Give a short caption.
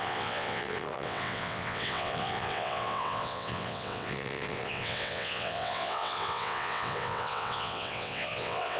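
A handball bouncing and being caught and thrown on a wooden indoor court, with players' voices calling out, in a large sports hall.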